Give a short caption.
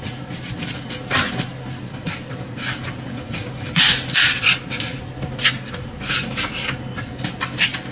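A dull kitchen knife cutting through raw golden potatoes and knocking on a plastic cutting board: a few sharp chops at uneven intervals, over a steady low hum.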